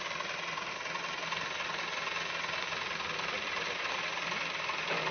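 Massey Ferguson 375 tractor's Perkins four-cylinder diesel engine idling steadily.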